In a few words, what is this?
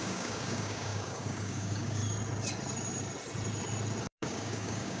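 mechanical hum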